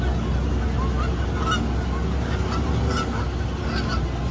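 A flock of African lesser flamingos honking, many short calls a second, over the low steady rumble of the safari truck's engine.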